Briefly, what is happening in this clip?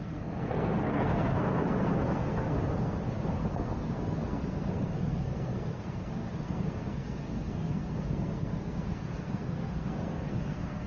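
Thunderstorm.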